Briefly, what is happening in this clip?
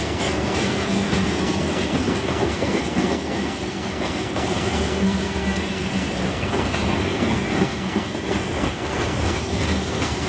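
CSX freight train's hopper cars rolling past close by: a steady rumble of wheels on rail with many clicks over the joints.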